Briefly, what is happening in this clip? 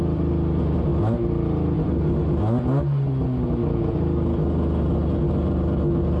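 Drag race car's engine running steadily, heard from inside the cockpit, with a few short revs.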